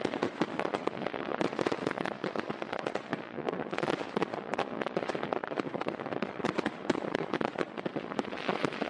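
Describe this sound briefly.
Many fireworks and firecrackers going off at once: a dense, continuous crackle of bangs and pops with no pauses.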